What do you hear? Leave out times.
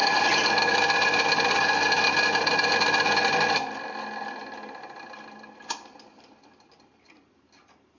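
Electric grinder running steadily in two long spells, grinding down the extruder screw's shaft so it fits.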